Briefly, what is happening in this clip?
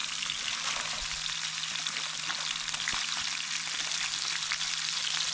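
Pieces of piau fish frying in hot oil in a frying pan: a steady sizzling hiss with many tiny pops.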